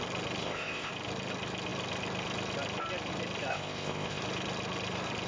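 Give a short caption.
UME15 mini excavator's engine running steadily while its hydraulics work the boom and a homemade forklift-tine attachment, the engine note shifting a few times as the hydraulics take load.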